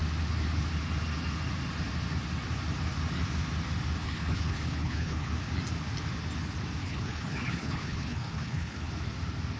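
Interior running noise of a Santiago Metro NS-93 rubber-tyred train between stations: a steady low rumble with hiss, easing slightly near the end as it approaches the next station.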